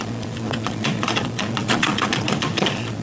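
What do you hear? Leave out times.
Keystrokes on a new Genius keyboard, typing a password: a few separate key presses.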